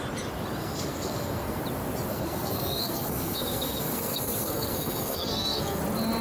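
Rural outdoor ambience: a steady low rush of wind with small birds chirping in quick short calls through the middle, and cattle starting to moo near the end.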